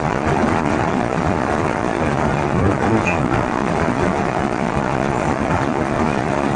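Steady background noise, a low even rumbling hiss with no distinct events.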